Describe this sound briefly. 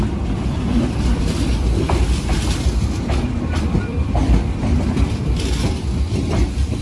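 Tsurumi Line 205 series electric train rolling past close by: a steady low rumble of the motors and running gear, with the wheels clicking irregularly over rail joints.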